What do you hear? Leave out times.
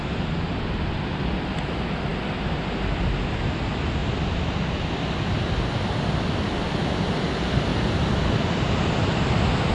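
Wind rushing over a head-mounted action camera's microphone while cycling, a steady low buffeting.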